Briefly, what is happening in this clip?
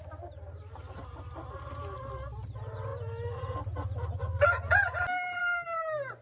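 Brahma chickens.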